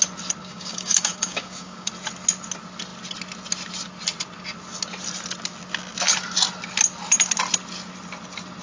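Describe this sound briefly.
Scattered metallic clicks and clinks as the threaded nuts and caps of a fuel-injector puller tool are turned and loosened by hand on the engine.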